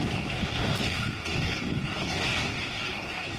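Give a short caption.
Water splashing and sloshing in a continuous rush.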